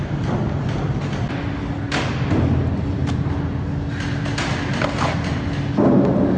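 Metal scraper knocking and scraping against steel pans as carrot halwa is shovelled from a large wok into a steel tray: a few knocks, the loudest about six seconds in. A steady low hum starts about one and a half seconds in.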